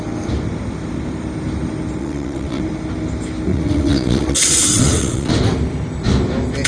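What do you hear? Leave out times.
Dump truck engine running steadily with the PTO engaged to work the dump box.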